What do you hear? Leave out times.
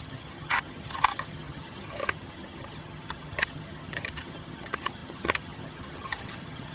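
Crunching bites and chewing of grilled toad.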